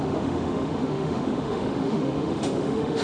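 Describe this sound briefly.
Steady rumble inside an electric train's cab.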